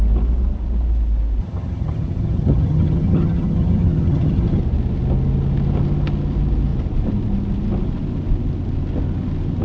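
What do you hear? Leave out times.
A car driving through rain-flooded streets, heard from inside the cabin: a steady low engine and road rumble with the engine note rising and falling.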